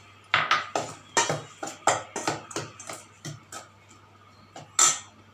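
A steel spoon scraping and clinking against a stainless-steel bowl as dry gram flour and spices are stirred together. An uneven run of quick strokes, a short pause, then a louder clink near the end.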